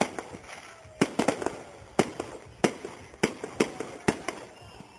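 Aerial fireworks bursting overhead: an irregular run of about a dozen sharp bangs, some close together in quick clusters, each followed by a short echoing tail.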